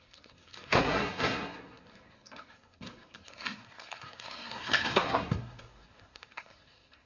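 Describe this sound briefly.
Pine logs being pried and shifted on a loaded log trailer with a long-handled bar: scattered knocks and clicks of wood and metal.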